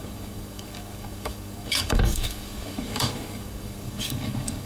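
Screwdrivers being handled against a transceiver's metal chassis and tuning drive during adjustment. A few sharp clicks and clinks, the loudest a heavy knock about two seconds in, over a faint steady hum.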